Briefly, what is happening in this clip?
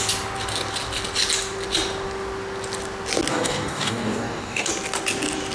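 Butcher handling and cutting a bone-in beef rib section on a cutting table.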